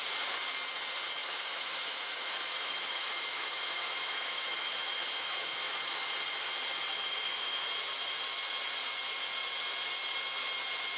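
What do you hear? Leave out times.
Electric chainsaw mill with a 3/8-inch ripping chain sawing lengthwise through an oak log on its automatic feed: a loud, steady whine of motor and chain with several high, constant tones.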